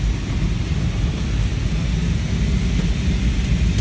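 Jet airliner cabin noise heard from a passenger seat on descent: a steady low rumble of the engines and the airflow.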